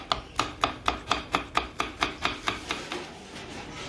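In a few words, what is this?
knife chopping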